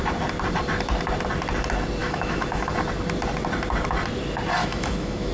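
Stylus tapping and scratching on a tablet screen as words are handwritten: a string of faint, irregular light clicks.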